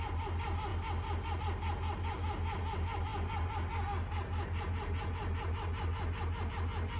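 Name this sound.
engine cranking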